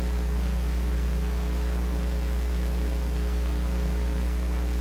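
Steady electrical mains hum with hiss: a low buzz with a few fainter steady tones above it, unchanging throughout.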